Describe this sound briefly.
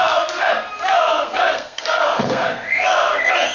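Concert audience shouting and chanting together.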